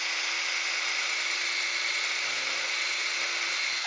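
Power drill running steadily as its bit bores an angled pilot hole through a 2-inch PVC pipe coupling, then stopping abruptly at the very end.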